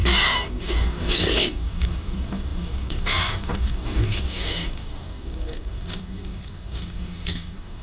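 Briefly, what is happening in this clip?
A person chewing food close to the microphone, with several short, wet smacking and slurping sounds.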